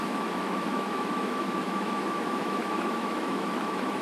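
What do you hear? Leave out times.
Steady background hiss of room noise with a faint, steady high whine running through it.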